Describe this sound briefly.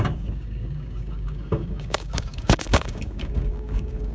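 Low, steady engine rumble from inside a VW Kombi van's cabin as it drives close behind a farm tractor.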